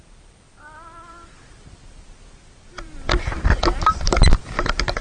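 A short wavering pitched call about a second in, then a dense run of loud knocks, clicks and rubbing from the camera being handled, loudest a little after four seconds.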